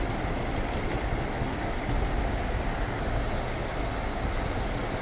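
Onion and spice masala simmering in a steel kadai on a gas flame, a steady faint sizzle and bubbling as its water cooks off and the oil begins to separate.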